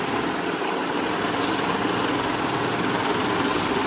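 Steady background rumble and hiss, even throughout, with no distinct knocks or clicks.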